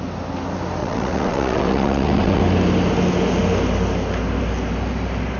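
A motor vehicle driving past: a steady low engine and road hum that swells to its loudest about halfway through, then fades.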